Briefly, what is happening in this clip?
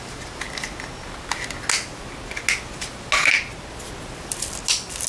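Small hard toy cake parts clicking and snapping as they are pulled off and handled, in irregular single clicks with a few short crinkling rustles.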